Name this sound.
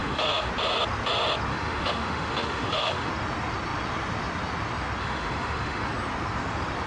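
horn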